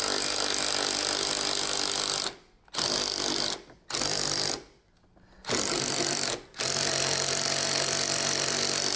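Cordless impact wrench hammering on the 15 mm top nut of a 2009 Corvette's shock absorber in five runs with short pauses, the first and last about two and a half to three seconds long. The nut spins along with the shock shaft instead of breaking loose.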